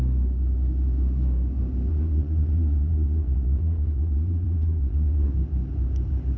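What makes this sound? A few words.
boat engine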